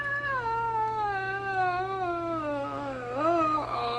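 A young woman's long, drawn-out wail, starting high and sliding slowly down in pitch for about three seconds. Near the end it breaks into a short rising swoop.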